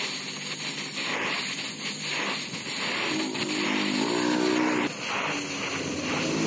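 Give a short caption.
Oxy-acetylene torch flame hissing steadily as a filler rod is melted into a crack in a steel plate.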